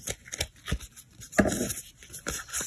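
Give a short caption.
Football trading cards being handled in a stack: soft, irregular scrapes and clicks of card stock sliding against card.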